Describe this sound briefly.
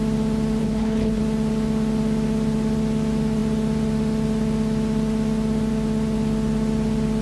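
A steady, unchanging hum made of several fixed pitches over an even hiss, with no rise, fall or pass-by.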